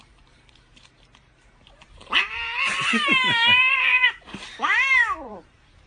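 A domestic cat calling out twice while eating a lickable treat from a tube: one long wavering yowl starting about two seconds in, then a shorter meow that rises and falls.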